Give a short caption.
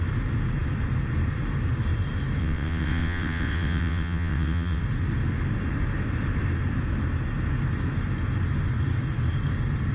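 Honda CT125 Trail's single-cylinder engine running steadily at cruising speed, mixed with wind rushing past and tyres rolling on gravel. The noise swells briefly a few times.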